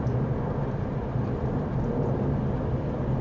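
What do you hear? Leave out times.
Continuous white-noise track.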